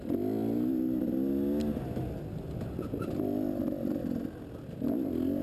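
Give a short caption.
KTM dual-sport motorcycle engine heard close up, revving up and down over and over as the throttle is worked on and off, with a few sharp clicks.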